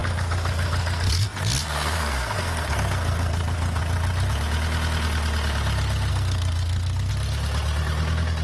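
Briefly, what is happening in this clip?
Homemade tractor's engine idling.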